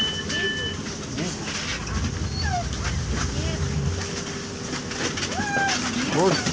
Szklarska Poręba, Poland - (896) Train ride
Binaural recording of a train ride from Szklarska Poręba Huta -> Szklarska Poręba Górna.
Recorded with DPA 4560 on Sound Devices MixPre-6 II.
17 February 2022, 14:15